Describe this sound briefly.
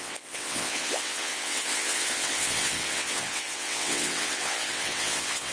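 Shallow water rushing steadily over a beaver dam crossover, with splashing as a trap and a caught muskrat are pulled up out of the current.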